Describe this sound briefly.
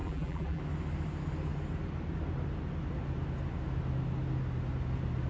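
A Cat 6020 hydraulic mining shovel and a mining haul truck working under load make a steady, heavy machine drone.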